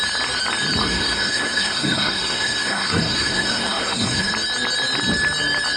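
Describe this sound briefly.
Continuous bell-like metallic tinkling and jingling from the silver fittings and candelabra of a processional throne as it sways while being carried.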